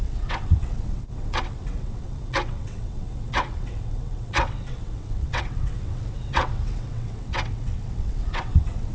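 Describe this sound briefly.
Mechanical clock ticking at a steady, even rate, over a faint constant low hum.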